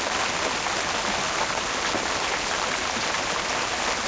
heavy rain 210511 0081
its raining heavily in the night.
ambient, field-recording, nature, rain, weather